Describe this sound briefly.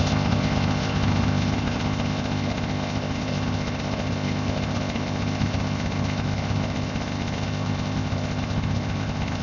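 Steady machine hum with several constant low tones, running evenly and unchanged throughout, like an idling engine or motor.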